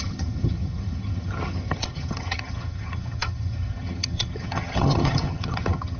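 Baitcasting rod and reel being cast and handled from a kayak: three sharp clicks and some brief scuffling over a steady low hum.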